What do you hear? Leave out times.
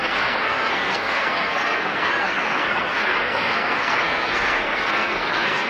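Audience applauding.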